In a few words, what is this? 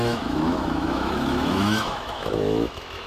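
motorcycle engine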